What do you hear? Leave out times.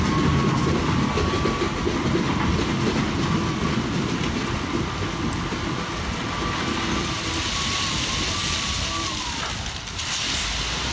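A LiuGong wheel loader's diesel engine works under load while railway ballast stones crunch and rattle against its bucket.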